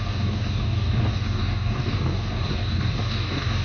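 Boat engine running steadily under way: a low, even drone with a faint steady high whine over it.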